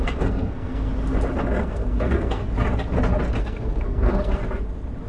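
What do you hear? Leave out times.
Volvo 140 excavator's diesel engine running under load, with irregular scraping, cracking and knocks from the bucket digging and prying at rock and ground.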